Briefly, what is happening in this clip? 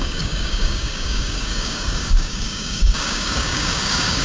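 Heavy surf washing over a rocky shore.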